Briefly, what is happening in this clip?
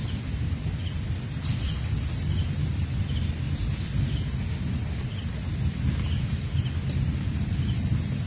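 A steady, high-pitched chorus of insects, unbroken throughout, over a low steady rumble.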